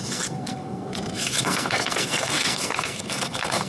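A paper booklet's page being turned by hand: paper rustling and crinkling, with a quick run of small clicks and crackles from about one and a half seconds in.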